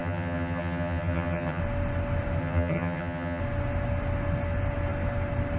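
A 2011 Ford Edge engine idling at normal operating temperature: a steady low hum with a constant thin whine above it.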